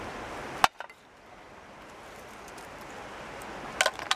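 Steady outdoor background noise with one sharp click about a second in, then a quick run of metallic clinks near the end, from scrap metal pulled up on a fishing magnet.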